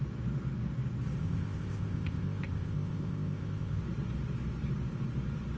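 Steady low background rumble with no clear source, with two faint ticks about two and two and a half seconds in.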